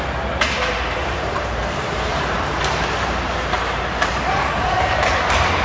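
Ice hockey play in an arena: a steady din of the rink with a handful of sharp cracks of sticks and puck, the clearest about half a second in and others around three, four and five seconds in.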